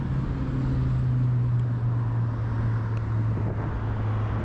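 Road traffic: a motor vehicle's steady low engine hum over tyre and road noise, its pitch dipping slightly as it goes.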